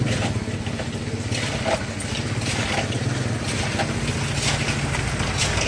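An engine running steadily at a low, even pitch, with scattered light clicks and knocks over it.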